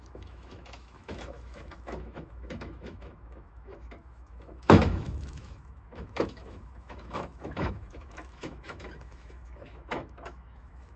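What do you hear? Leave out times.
Scattered metal clicks and knocks from work on a 1957 Plymouth station wagon's tailgate.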